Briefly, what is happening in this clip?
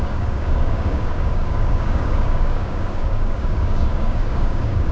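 Steady low rumble of a Higer coach travelling on the road.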